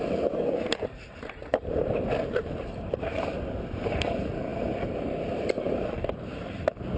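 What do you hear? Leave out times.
Skateboard wheels rolling over concrete, a continuous gritty rumble carried close through the board. A few sharp clacks of the board and trucks hitting or landing break in, and the rumble drops out briefly a few times.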